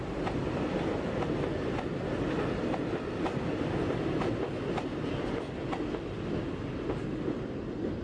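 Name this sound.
freight train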